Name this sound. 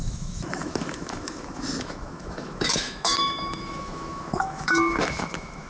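coffee grinder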